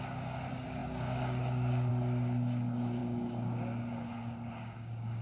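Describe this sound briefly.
Harbin Y-12E's twin Pratt & Whitney PT6A-135A turboprops at takeoff power on the takeoff roll.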